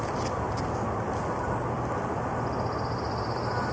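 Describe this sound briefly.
Steady outdoor background noise with a low hum and no distinct event.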